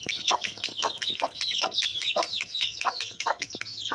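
A brood of chicks peeping rapidly and without pause, many short high falling cheeps overlapping, with a hen's lower clucks mixed in.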